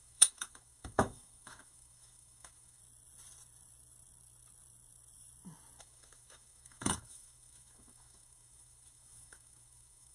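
Steady electrical hum under a few sharp clicks and taps of small craft items being handled on a work table, the loudest about a second in and another about six and a half seconds in.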